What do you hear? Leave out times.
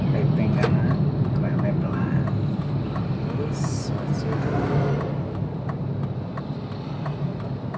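Steady low engine and road hum inside an automatic car's cabin while it drives along a town street, with faint voices at times.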